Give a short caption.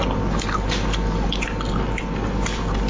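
Close-miked chewing of stewed snail meat, with many sharp wet clicks and smacks scattered throughout, over a steady electrical hum.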